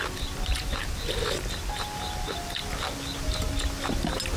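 Eating sounds: chewing and slurping, with chopsticks and spoons clicking against ceramic bowls, and a sharper clink near the end.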